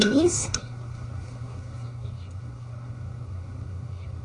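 A child's brief wordless hum with a bending pitch, with two sharp clicks in the first second; after that only a steady low hum and faint handling of Lego pieces.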